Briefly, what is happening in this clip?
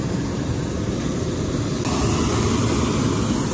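Hot air balloon's propane burner firing in a long, steady blast.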